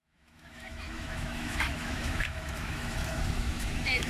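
Outdoor background rumble fading in over about the first second, then steady, with a faint constant hum and a couple of brief faint clicks.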